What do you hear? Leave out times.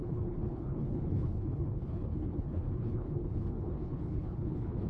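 Steady low rumble of road and engine noise inside a car driving on a highway.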